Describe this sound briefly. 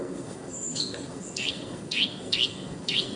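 Birds chirping.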